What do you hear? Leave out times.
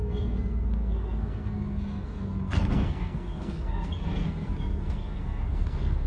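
Alexander Dennis Enviro400 double-decker bus's diesel engine running as the bus drives, heard from the upper deck, with clicks and rattles from the body.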